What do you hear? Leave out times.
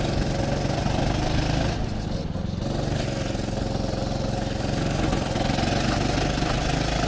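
Go-kart engine heard on board, its note rising as the throttle opens and dropping away several times as the kart slows for corners.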